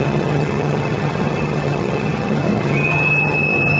Soundscapes > Urban
flute of Knive Sharpner
The sound of a knife sharpener announcing its service in Mexico City.
Flute, pansflute, street